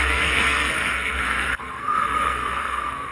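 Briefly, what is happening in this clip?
A motorcycle riding a dirt road, with its engine running under wind and road noise.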